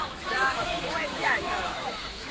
Minsheng St., Hukou Township, Hsinchu County - Walking through the traditional market
All kinds of vendors selling voice, Walking through the traditional market, Garbage collection car